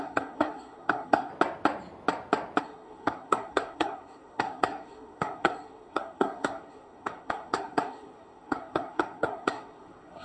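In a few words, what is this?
mallet and chisel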